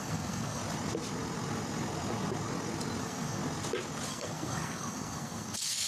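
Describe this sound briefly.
Chicken and garlic-ginger paste frying in hot vegetable oil in a nonstick wok, sizzling steadily, with a wooden spoon stirring against the pan.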